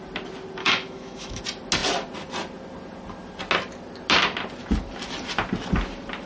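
Shiba Inu puppy batting its chew bone about on a wooden floor: irregular sharp clacks as the bone hits the floor, the loudest about four seconds in, followed by a couple of dull thumps.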